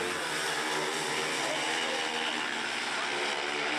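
Several speedway motorcycles' 500 cc single-cylinder methanol engines running hard at high revs as the bikes race around the track, loud and continuous.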